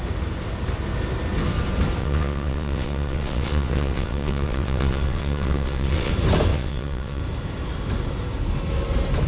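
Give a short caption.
Alexander Dennis Enviro 400 double-decker bus running on the move, heard from inside: steady engine and road rumble, with a few sharp knocks from the body over bumps.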